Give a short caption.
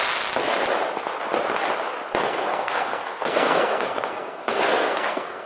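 New Year's Eve fireworks going off all around: rockets and firecrackers banging and crackling.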